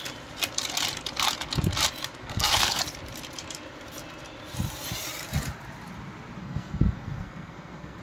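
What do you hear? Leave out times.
Unpacking a motherboard by hand: the cardboard box handled and a plastic anti-static bag crinkling and rustling in irregular bursts as the board is slid out, with dull knocks and bumps of handling.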